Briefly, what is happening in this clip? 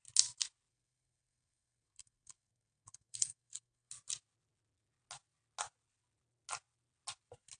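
Slime with foam beads being squished and pressed by hand, making irregular sharp pops and clicks.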